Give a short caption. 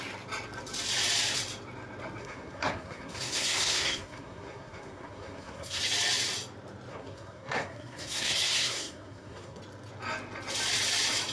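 Automatic namkeen pouch packing machine running in a steady cycle.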